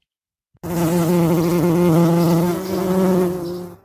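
A bee's buzz, loud and steady in pitch, starting about a second in and lasting about three seconds.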